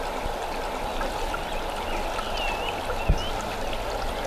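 Steady rushing outdoor noise like a flowing stream. A few short high chirps, like a small bird, come around the middle, and a single low thump about three seconds in.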